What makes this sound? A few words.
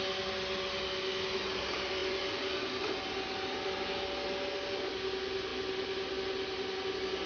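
robot vacuum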